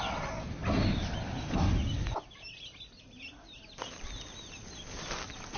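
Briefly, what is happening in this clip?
Month-old desi chicks peeping and clucking as they peck at the ground.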